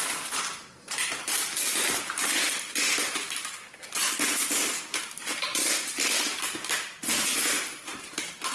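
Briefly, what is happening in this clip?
Cowboy boots stomping and grinding model train buildings underfoot: near-continuous crunching and crackling of small pieces breaking and scraping together, with short pauses between bouts.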